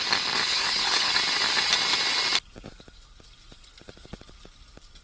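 Braided fishing line winding fast from one spool onto another, a loud steady hiss. About two seconds in it cuts to an Okuma Optix spinning reel being cranked to wind the line back on, heard as quiet, regular light clicking.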